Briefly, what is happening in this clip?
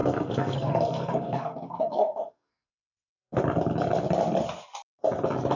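Rubber-band-powered paper cup toy running across a wooden laminate floor on its plasticine-filled bottle-cap roller, the cup buzzing as it rolls.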